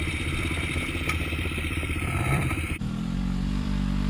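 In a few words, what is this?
vehicle engine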